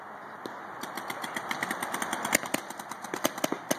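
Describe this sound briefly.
Paintball markers firing across the field.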